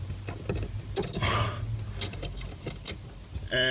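Small metal clicks and clinks as the bolts on the back of a brushed-aluminium pedal cover are pushed into holes drilled in the brake pedal, with one louder clink about a second in.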